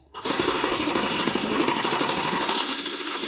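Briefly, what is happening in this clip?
Hydraulic breaker hammer on a John Deere 50D compact excavator pounding concrete with rapid, continuous blows.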